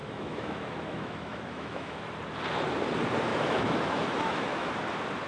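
Gentle surf washing onto a sand beach. A wave breaks and swells louder about halfway through, then eases off near the end.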